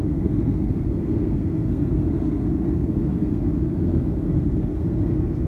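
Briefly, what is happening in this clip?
Steady low rumble of a Boeing 737-800's CFM56 engines and airflow, heard inside the passenger cabin in flight, with a faint steady high tone above it.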